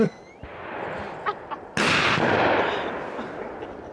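A distant gunshot about one and a half seconds in, sharp at the start and rolling away over a second or two.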